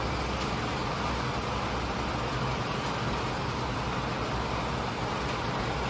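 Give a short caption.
Steady mechanical hum and whir of bakery machinery, a dough sheeter's rollers and conveyor belt running.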